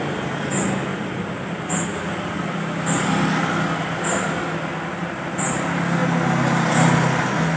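Road traffic with motorcycles passing, a steady engine rumble. A short high chirp repeats about once a second throughout.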